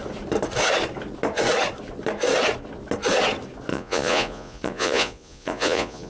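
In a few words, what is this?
hand plane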